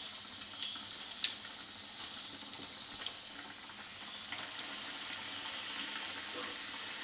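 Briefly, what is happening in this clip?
Batter-coated jackfruit bulbs deep-frying in hot oil.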